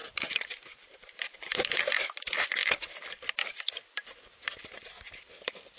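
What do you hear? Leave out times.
Handling noise on the camera itself: irregular rubbing, crackling and sharp knocks as it is gripped, turned and moved about.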